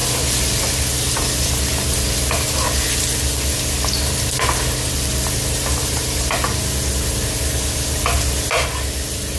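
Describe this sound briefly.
Oil sizzling in a nonstick wok while a wooden spatula scoops out sautéed carrot and potato pieces, with scattered clicks and scrapes of the spatula against the pan.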